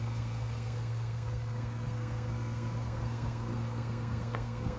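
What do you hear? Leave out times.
1971 military Jeep cruising at highway speed near 65 mph, heard from inside the cab: a steady low drone of engine and road noise.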